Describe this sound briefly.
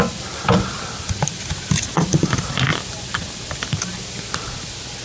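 Scattered light clicks and taps of tools and fingers handling a small circuit board on a wooden table.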